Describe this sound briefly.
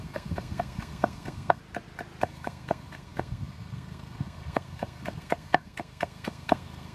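Cleaver chopping chillies and garlic on a chopping board.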